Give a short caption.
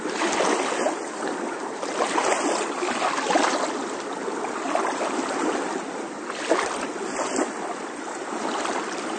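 Steady rushing noise like running water, swelling and easing in level without a break.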